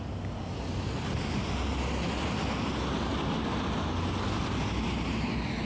Sound effects > Vehicles
Car driving 5
engine, hervanta, outdoor, road